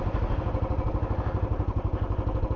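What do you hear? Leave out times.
Royal Enfield Classic 500's single-cylinder engine running steadily as the motorcycle rides along.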